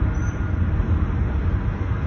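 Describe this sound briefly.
CSX freight train's cars rolling through a grade crossing, a steady low rumble with no break, heard from inside a stopped car's cabin.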